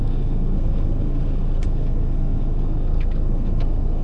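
Steady low rumble of a parked car running, heard inside the cabin, with a few faint clicks of mouth sounds while chewing toast about two seconds in and again near the end.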